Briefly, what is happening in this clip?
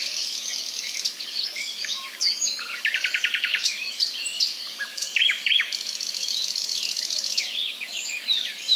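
Several birds chirping and calling: many quick, sharp chirps overlapping.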